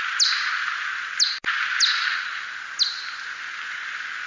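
Whiskered bat (Myotis) echolocation calls made audible: four short, sharply falling chirps, spaced unevenly, over a steady hiss. A single sharp click comes about one and a half seconds in.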